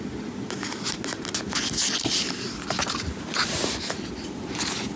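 Paper pages of a book being turned by hand: rustling with a few sharp crinkles and clicks, over a steady low hum.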